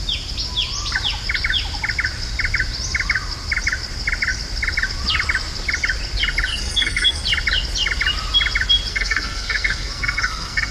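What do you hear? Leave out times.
Rainforest birds calling over a steady high-pitched insect drone.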